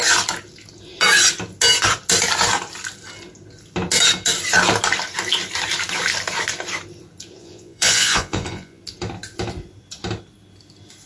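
Metal spatula scraping and clinking against a metal kadai in short bouts, stirring a wet fish and vegetable curry just loosened with a little warm water. The stirring dies away near the end.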